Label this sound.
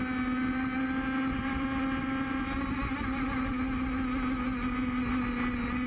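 RC boat engine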